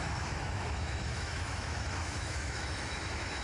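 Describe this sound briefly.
Gulfstream G550 business jet's twin Rolls-Royce BR710 turbofans running with a steady high whine.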